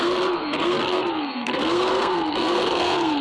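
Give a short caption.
Small kids' quad engine coming up to speed.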